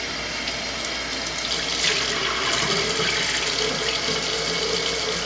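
Bathroom sink tap running steadily into the basin while a face is rinsed off with a washcloth, getting a little louder about one and a half seconds in.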